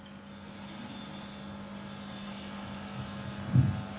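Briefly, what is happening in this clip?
A steady low hum that slowly grows louder.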